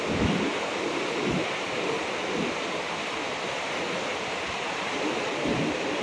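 A river in flash flood after heavy rain: a steady, loud roar of muddy floodwater rushing and churning. Wind buffets the microphone now and then, most strongly near the end.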